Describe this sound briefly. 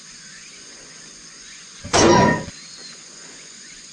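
Steady high-pitched chirping of crickets or other autumn insects.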